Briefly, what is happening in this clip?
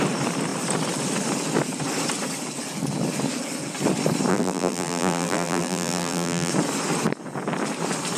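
Mountain bike riding fast down a rough dirt trail.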